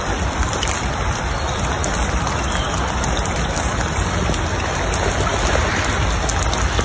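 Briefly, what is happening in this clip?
Light rain falling on muddy puddles: a faint steady patter with scattered sharper single drips.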